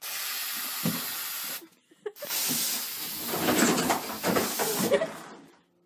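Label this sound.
cat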